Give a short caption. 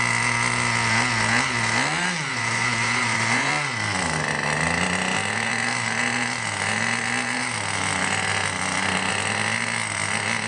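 Small glow-plug (nitro) engine of an RC monster truck running, its pitch rising and falling again and again as the throttle is opened and closed.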